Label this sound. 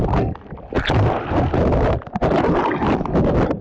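rushing water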